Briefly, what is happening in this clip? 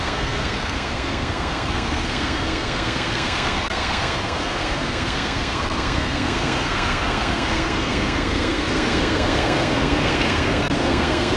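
RS-25 liquid-hydrogen/liquid-oxygen rocket engine firing continuously on a test stand.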